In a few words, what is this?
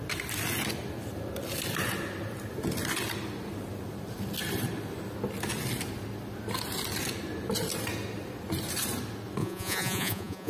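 trowel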